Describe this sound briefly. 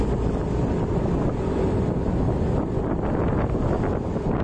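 Wind buffeting the microphone of a rider on a moving Yamaha motor scooter, a steady low rush over the scooter's engine and road noise.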